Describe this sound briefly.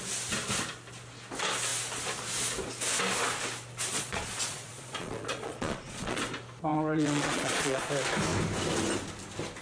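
Irregular clattering and knocking of hard household belongings being handled, moved and dropped into boxes, with brief bits of indistinct talk.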